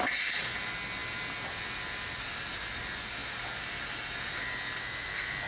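Electric hair clippers running with a faint, steady buzz, getting slightly brighter near the end.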